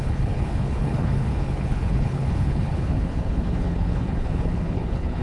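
Triumph Tiger 1050's three-cylinder engine running steadily at expressway cruising speed, mixed with constant wind and road noise.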